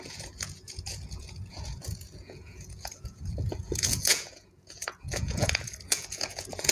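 Paper mailer envelope being handled and turned over in the hands, rustling and crinkling, with a louder rustle about three and a half seconds in.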